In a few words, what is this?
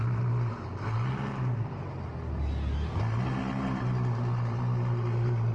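car exhaust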